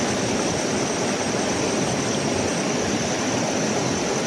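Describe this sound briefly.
A fast, rain-swollen river running in spate, giving a steady rush of turbulent water, with a faint steady high-pitched tone above it.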